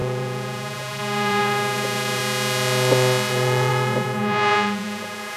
Passage Pierre-Adrien Paris, Besançon, France - DAB
micro Elektrosluch 3+
Festival Bien urbain
Jérome Fino & Somaticae